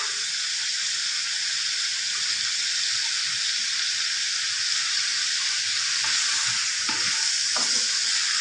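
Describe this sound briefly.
Beef chunks sizzling steadily as they fry in oil in a wok, with a spoon scraping and knocking against the pan as they are stirred.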